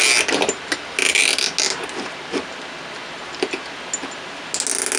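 Nylon zip ties being pulled tight through their ratchet heads: a rapid clicking rasp in three pulls of a second or less, the last near the end.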